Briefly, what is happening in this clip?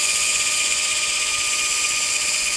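2x72 belt grinder running over a 14-inch contact wheel with a steady whine.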